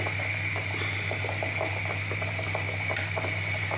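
Thick tomato stew bubbling in a large pot on the stove, with many small irregular pops and plops over a steady low hum. There is one sharp click about three seconds in.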